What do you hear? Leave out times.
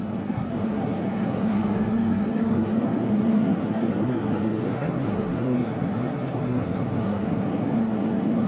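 Small camera drone hovering, a steady motor-and-propeller hum.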